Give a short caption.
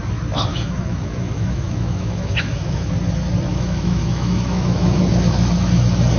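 Steady high-pitched insect drone throughout.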